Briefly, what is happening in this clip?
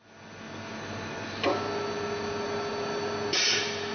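Brusa e Garboli FIL30 wood threading machine running.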